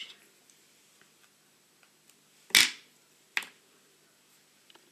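Two sharp clicks a little under a second apart, the first the louder, with a faint tick later, as fly-tying tools and materials are handled at the vise.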